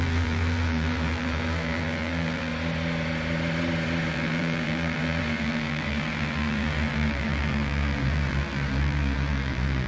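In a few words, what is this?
motorcycle engine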